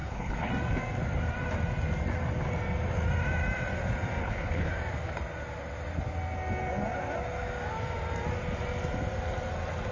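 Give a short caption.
Caterpillar 299D3 compact track loader's diesel engine working hard as it pushes snow with its plow, a steady low rumble whose pitch rises and falls again and again.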